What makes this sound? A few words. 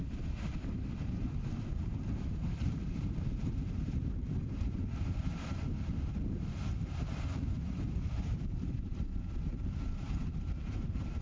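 combine harvester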